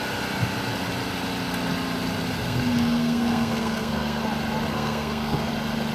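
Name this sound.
vehicle winch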